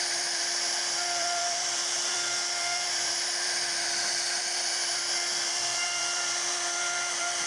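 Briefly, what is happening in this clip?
HSD spindle of a CNC wood router running at high speed while its carving bit cuts a floral relief into solid wood. It gives a steady pitched whine with a constant hiss.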